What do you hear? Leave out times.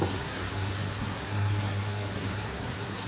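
Wet street traffic: a steady hiss of rain and tyres on wet road.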